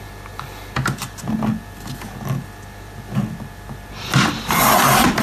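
Tonic paper trimmer cutting 220 gsm black cardstock: a few faint soft knocks as the card is positioned, then a sharp click about four seconds in, followed by about a second of scraping as the blade runs through the card.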